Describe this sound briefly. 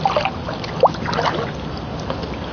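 Kayak paddling on open water: irregular small splashes and drips from the paddle.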